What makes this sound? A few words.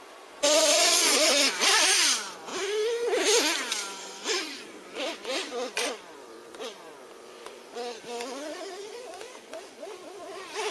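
RC nitro engine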